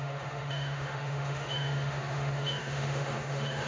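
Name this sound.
train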